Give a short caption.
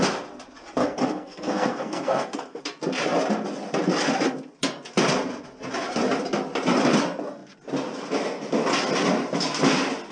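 Repeated metal clanking and knocking as a stainless steel barbecue is dismantled.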